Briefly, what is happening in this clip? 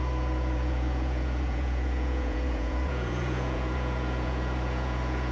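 John Deere 1025R compact tractor's three-cylinder diesel engine idling steadily.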